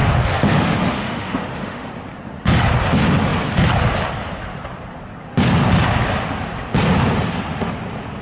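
Aerial firework shells bursting overhead: about seven loud booms at uneven intervals, each trailing off in a long rumbling echo.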